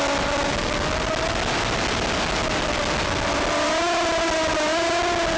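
Motor-and-propeller whine of a small FPV quadcopter with 1104 4100 kV motors and 3020 props, heard through a loud, steady static hiss. The whine drifts a little in pitch with the throttle, fades under the hiss for a few seconds, then comes back clearly about four seconds in.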